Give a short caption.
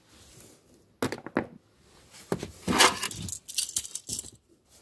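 Small fidget toys and plush toys being handled and dropped into a fabric storage box: scattered clicks, knocks and rustles with short pauses between them.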